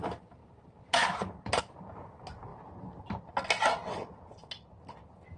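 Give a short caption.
Long metal spoon clinking and scraping irregularly against the sides of a metal pressure cooker pot while raw mutton, onions, tomatoes and spices are stirred together.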